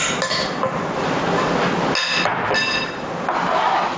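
Utensils clinking and knocking against a glass bowl as a salad is tossed: about six separate strikes, the loudest a ringing clink a little over one and a half seconds in.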